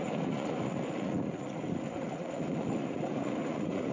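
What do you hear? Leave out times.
Santa Cruz Cruzer skateboard wheels rolling steadily over the road surface while the board is towed along.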